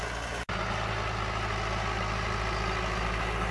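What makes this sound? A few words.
diesel engine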